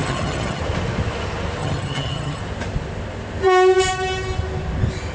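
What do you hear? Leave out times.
Vietnam Railways D9E diesel-electric locomotive running close by, with short horn blasts over and over and its wheels clattering on the rails.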